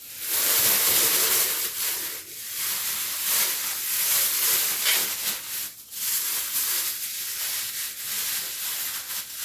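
Thin plastic cap crinkling and rustling as it is pulled over the hair and adjusted with the hands, with a few sharper crackles.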